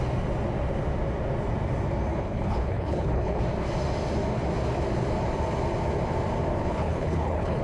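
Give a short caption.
Singapore MRT electric train pulling out of a station and running through the tunnel, heard from inside the carriage.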